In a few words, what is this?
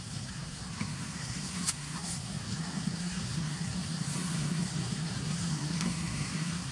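engine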